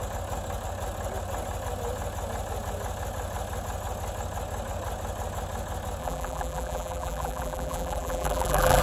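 Ford backhoe loader's engine idling steadily. About eight and a half seconds in, it speeds up and runs noticeably louder.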